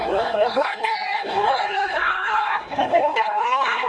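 A group of excited, high-pitched women's voices calling out and singing over one another, some notes held, with no clear words.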